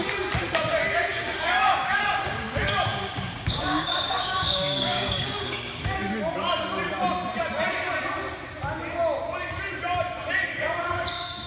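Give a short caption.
Basketball game in a gym hall: the ball bouncing on the hardwood court amid voices from players and crowd.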